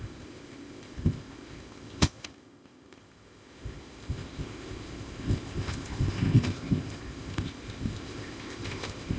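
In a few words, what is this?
air rifle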